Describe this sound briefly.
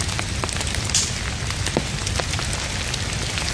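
Rain falling on a tarp shelter: a steady hiss of rain with sharp, irregular ticks of single drops striking the fabric.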